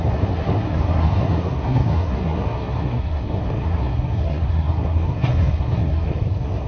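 Passenger train running on the rails: a steady low rumble of wheels and carriage, with a faint click about five and a half seconds in.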